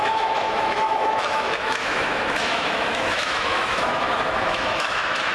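Ice hockey game sound heard from the stands of an indoor rink: a steady rush of skates on the ice and spectators' voices, with several sharp clacks of sticks and puck.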